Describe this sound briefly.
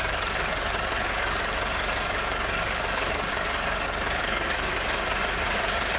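Massey Ferguson 385 tractor's freshly rebuilt four-cylinder diesel engine idling steadily.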